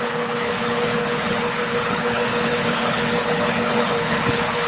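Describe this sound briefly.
John Deere 8R-series tractor and the Amadas pull-type peanut combine it is pulling, running steadily while digging and picking peanuts: a constant mechanical drone with a steady hum.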